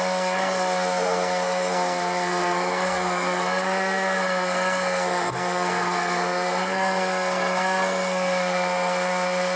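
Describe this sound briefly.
Table-mounted reciprocating saw attachment, driven by an electric drill, sawing through a thick wooden beam. A steady motor whine with the blade's buzz.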